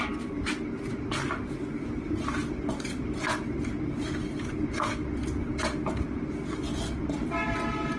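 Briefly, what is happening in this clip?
Metal spoon clinking and scraping against a large aluminium bowl and a small aluminium pot while flour and water are mixed into dough: scattered sharp clinks, a few of them ringing briefly, over a steady low hum.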